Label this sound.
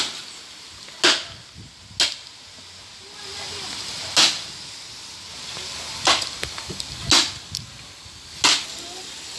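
wood fire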